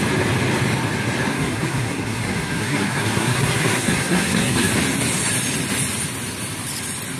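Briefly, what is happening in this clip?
A heavily loaded freight train's open-top gondola wagons rolling past: a steady rumble and clatter of steel wheels on the rails, with brief high-pitched wheel squeals now and then.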